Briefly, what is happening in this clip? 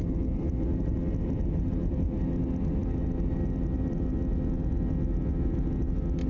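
IndiGo jet airliner's underwing turbofan engine running with the wheels rumbling as the plane rolls along the runway, heard inside the cabin: a loud, steady rumble with a low hum.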